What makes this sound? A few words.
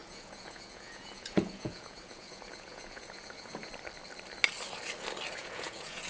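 simmering pot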